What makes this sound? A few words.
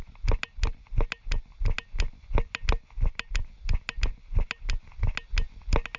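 camera handling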